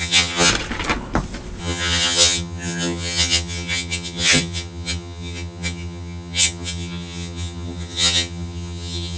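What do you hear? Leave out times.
Irregular clicks and taps of typing on a computer keyboard.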